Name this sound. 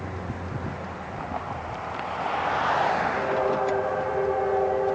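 train horn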